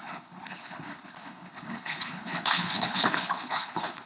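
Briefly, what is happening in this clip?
Two dogs play-fighting on a couch: dog vocal noises mixed with scuffling.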